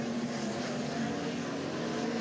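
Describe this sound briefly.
Several 410 winged sprint car V8 engines running together around a dirt oval, a loud overlapping drone whose pitch keeps rising and falling as the cars throttle through the turns and down the straights.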